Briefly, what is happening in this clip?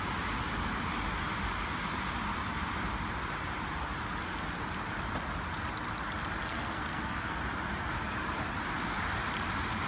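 Steady road traffic noise.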